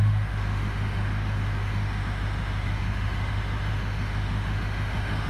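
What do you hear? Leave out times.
Ford 6.0L Power Stroke V8 diesel on a cold start.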